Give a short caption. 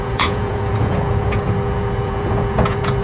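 Sharp clicks and small ticks from hands working the spindle mount of a CNC router during tramming.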